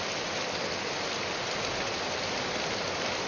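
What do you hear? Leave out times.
Steady rain falling on trees and a lawn: an even hiss with a few sharper single drop ticks.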